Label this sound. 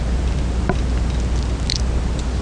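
computer mouse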